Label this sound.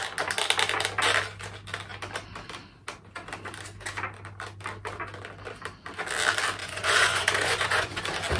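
packaging handling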